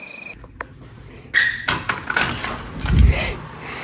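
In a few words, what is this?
chirp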